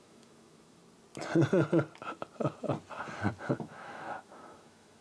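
A man's voice muttering or vocalizing for about three seconds, starting a little over a second in, without clear words.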